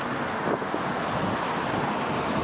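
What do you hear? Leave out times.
Two EMD SD40-2-type diesel locomotives, each with a 16-cylinder EMD 645 engine, running as they pull an approaching ballast train.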